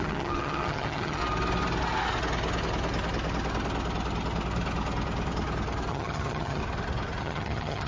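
Tractor engine sound running steadily with a fast, even knock, the engine noise that goes with a toy Massey Ferguson 385 tractor as it drives.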